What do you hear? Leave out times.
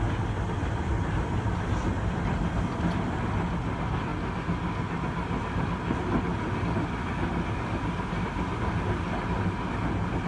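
Steam locomotive running, heard from the footplate: a steady loud rumble and rattle of the engine on the move.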